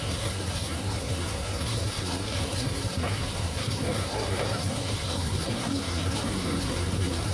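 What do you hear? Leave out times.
Chicken pieces cooking in a covered wok, a steady watery hiss over a low hum with a few knocks.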